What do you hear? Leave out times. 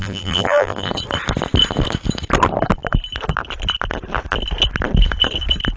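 Hunting hound crashing through brush and leaf litter in pursuit of a wild boar, heard from a camera on the dog itself: dense, irregular rustling, snapping and knocking.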